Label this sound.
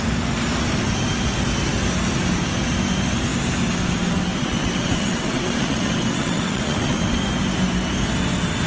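construction machinery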